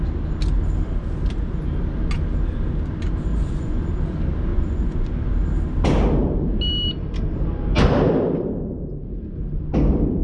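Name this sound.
gunshot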